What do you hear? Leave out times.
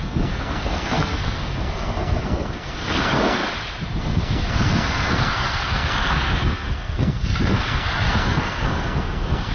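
Small waves washing in and out over a pebble beach.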